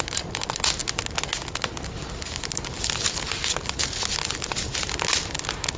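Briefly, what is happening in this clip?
Wood campfire crackling: irregular sharp pops and snaps, with a few louder ones spread through.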